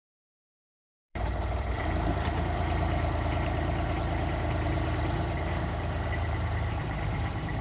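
About a second and a half of silence, then the engine of a small Exmoor Steam Railway-built four-wheel diesel locomotive running steadily.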